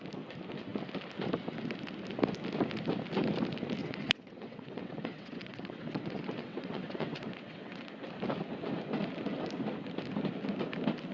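Wind buffeting a microphone held out of a moving train's carriage window, over the running noise of the coaches on the track. A sharp click sounds about four seconds in and again near the end.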